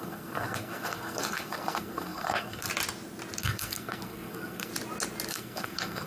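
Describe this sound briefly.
Paper rustling and crinkling as a sheet is rolled and taped into a tight tube.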